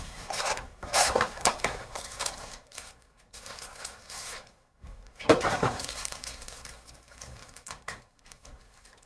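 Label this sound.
card packs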